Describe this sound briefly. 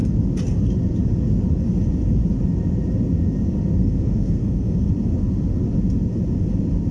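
Jet engines of an Airbus A320-family airliner heard from inside the cabin.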